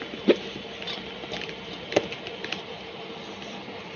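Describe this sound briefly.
Handling noise from a handbag being turned over and its strap fingered.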